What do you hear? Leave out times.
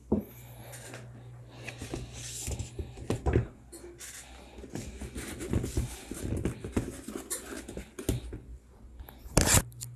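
Handling noise from a pair of sneakers being moved about on their shoebox: rustling and scraping with a few sharp knocks.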